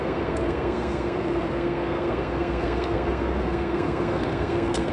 Moabit, Berlin, Deutschland - Berlin. Hauptbahnhof - ICE am Gleis 7
Standort: Gleis 7. Blick Richtung Gleis.
Kurzbeschreibung: Geräuschkulisse des Bahnhofs, Ansage, Einfahrt ICE, Fahrgäste, Abfahrt ICE.
Field Recording für die Publikation von Gerhard Paul, Ralph Schock (Hg.) (2013): Sound des Jahrhunderts. Geräusche, Töne, Stimmen - 1889 bis heute (Buch, DVD). Bonn: Bundeszentrale für politische Bildung. ISBN: 978-3-8389-7096-7